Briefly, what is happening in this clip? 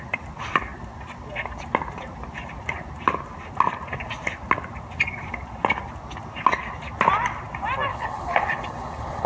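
Pickleball paddles striking a hard plastic pickleball in a rally.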